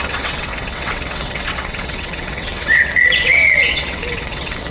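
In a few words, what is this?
bird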